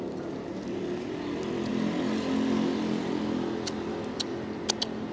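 Engine hum of a passing vehicle, a steady drone with several pitches that swells toward the middle and fades away. Near the end come a few sharp, wet clicks from lips smacking as sauce is licked off fingers.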